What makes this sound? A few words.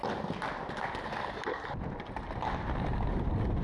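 inline skates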